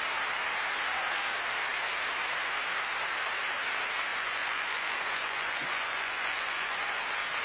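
Audience applauding: dense, steady clapping at an even level.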